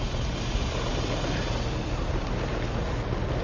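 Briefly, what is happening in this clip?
Outdoor ambience around a horse being ridden and mounted on sand: a steady hiss and a constant high-pitched whine.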